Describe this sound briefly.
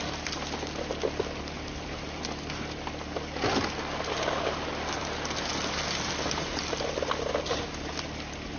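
Highbanker running: a pump engine's steady drone under water pouring and splashing through the hopper and sluice.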